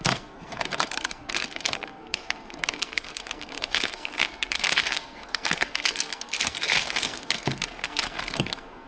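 Clear plastic packaging crinkling and crackling unevenly as it is handled, falling away shortly before the end.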